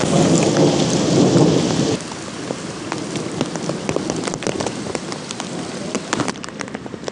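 Thunder rumbling low under heavy rain, cutting off abruptly about one and a half seconds in. After that, steady rain with many sharp, close drops ticking near the microphone.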